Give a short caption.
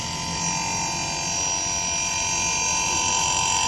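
Inverter air-conditioner compressor, driven from a bench-tested outdoor board, running with a steady hum.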